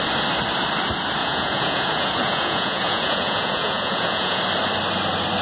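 Waterfall plunging into its pool close by, a steady, loud, unbroken rush of falling water.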